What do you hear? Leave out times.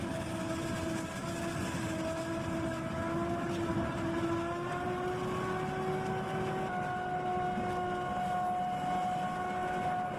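Claas Jaguar 950 self-propelled forage harvester chopping maize: a loud, steady mechanical whine of several pitched tones over engine and crop noise.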